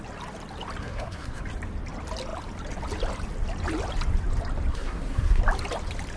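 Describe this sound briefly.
Small waves on a glacial meltwater lagoon lapping and splashing at the shoreline, in irregular splashes of varying strength over a steady low rumble.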